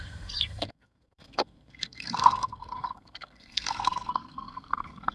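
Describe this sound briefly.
Espresso from a ROK manual lever espresso maker dripping and pouring into a glass, in short clips separated by abrupt gaps, with light metallic clicks.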